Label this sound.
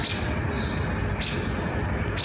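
bird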